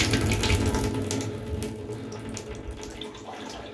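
Water running from an opened tap, starting abruptly and loudest in the first second, then flowing on a little lower; the tap is opened to check whether the water supply has been shut off.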